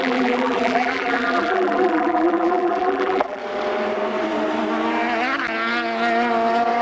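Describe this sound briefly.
A pack of European Touring Car Championship touring cars racing past, several engines at once revving up and down with their pitch rising and falling.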